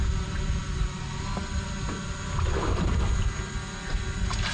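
Boat motor running steadily at idle, a low rumble with a steady hum. A brief hiss about four and a half seconds in.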